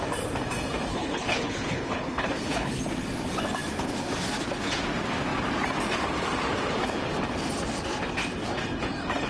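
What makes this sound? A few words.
train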